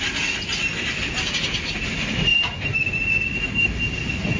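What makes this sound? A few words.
freight train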